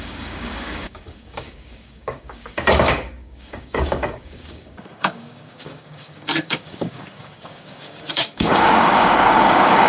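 Scattered clicks and knocks as parts of an old jackhammer are handled and clamped in a vise, with two louder knocks about two and a half and three and a half seconds in. Near the end a sharp click is followed by the steady hiss of a blue-flame gas torch, heating the rusted housing to expand the metal.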